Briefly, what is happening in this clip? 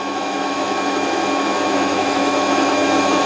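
Warco WM180 mini lathe running under a cut on a metal bar, its carriage fed along by a stepper-motor power feed.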